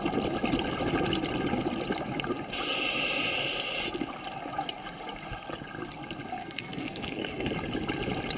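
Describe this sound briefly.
Scuba breathing through a regulator, heard underwater.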